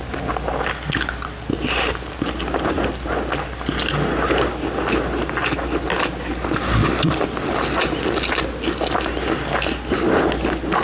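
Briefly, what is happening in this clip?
Close-miked chewing of rice and hamburger: a steady run of small wet mouth clicks and soft crunches.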